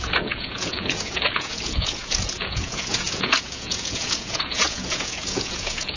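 Hailstorm: quarter-sized hailstones clattering on a wooden porch deck and railing, with many scattered sharp hits over a steady hiss of rain.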